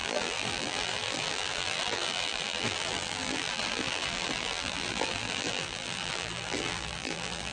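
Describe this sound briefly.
Metal spatula scraping and knocking against a metal wok as drumstick leaves and vegetables are stir-fried, with irregular sharp clicks over a steady sizzle.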